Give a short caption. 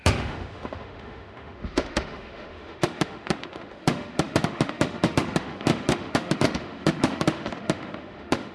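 Aerial firework shells bursting.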